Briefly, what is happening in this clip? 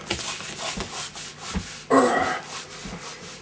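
Cloth rustling and rubbing as a shirt is handled on a door hook, with scattered light knocks and steps.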